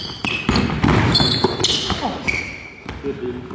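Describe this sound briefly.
A basketball being dribbled on a hardwood gym floor, with repeated sharp bounces that echo in the hall. Short high sneaker squeaks sound in between.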